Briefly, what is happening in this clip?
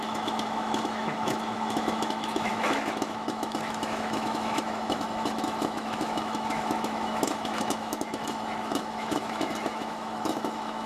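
Freshpop hot-air popcorn vending machine running with a steady hum as it heats the kernels.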